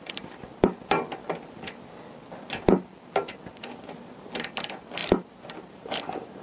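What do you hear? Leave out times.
Small socket ratchet clicking in short, irregular runs as it winds in the bottom rear shock mount bolt on a Honda CBR1000F, with the odd metallic tick of the tool against the mount.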